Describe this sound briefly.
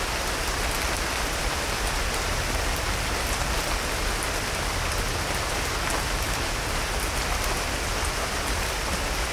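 Thunderstorm rain falling steadily as an even hiss, with scattered fine drop ticks and a steady low rumble underneath.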